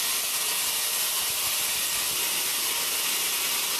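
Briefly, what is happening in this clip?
Band sawmill running steadily, its blade cutting lengthwise through a teak log.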